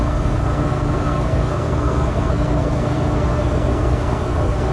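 Steady hum of running machinery: a low rumble with a few faint held tones.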